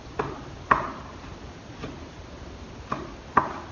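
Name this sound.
knife chopping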